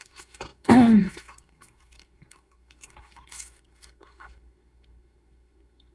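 A person clears her throat once, briefly, about half a second in, followed by light crinkling and small clicks of a plastic glasses package being handled for a few seconds, which then die away.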